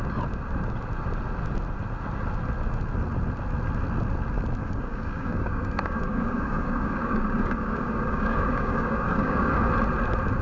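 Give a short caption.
Steady wind rumble and road noise on a bicycle-mounted camera's microphone while riding, with a few faint clicks or rattles now and then.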